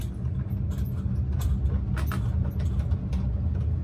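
Steady low rumble of a laboratory fume hood's ventilation airflow, with a few light clicks and taps of glassware as a reagent bottle is opened and a glass dropper pipette is handled.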